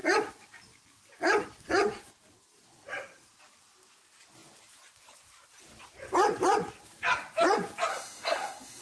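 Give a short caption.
Dogs barking in short, repeated bursts while playing.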